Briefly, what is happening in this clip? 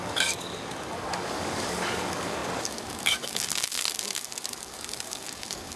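Hotteok dough frying in oil on a flat griddle, a steady sizzle, while steel pancake presses are set down on the dough balls with three sharp metal clinks.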